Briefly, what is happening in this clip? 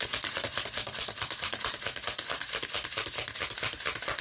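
A deck of tarot cards being shuffled by hand: a rapid run of card-on-card flicks and slaps.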